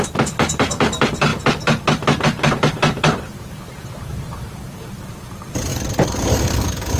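Shaker (jiggle) siphon being jerked up and down in a diesel jerry can to start the flow: its valve clacks rapidly, about five or six times a second, for about three seconds. About five and a half seconds in, a steady low rumble suddenly takes over.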